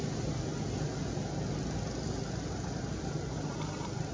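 A steady low rumble of background noise with a faint hum, holding even throughout, with no calls or knocks standing out.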